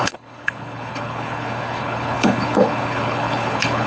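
Tactile pushbuttons on an Arduino breadboard being pressed, giving a handful of small, sharp clicks, two of them with a duller tap, over a steady low hum.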